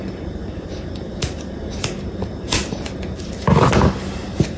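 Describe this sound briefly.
Kitchen shears snipping at the knuckle end of a raw chicken drumstick: scattered small clicks of the blades.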